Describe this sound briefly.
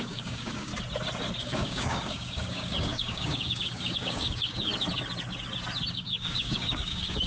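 Many baby meat chicks peeping at once in a dense, continuous stream of high, rapid chirps.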